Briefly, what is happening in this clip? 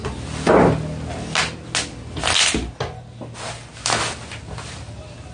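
Sissy squat machine being stepped onto and handled: a handful of sharp knocks and clicks from its metal frame and padding.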